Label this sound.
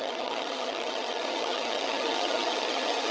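tape playback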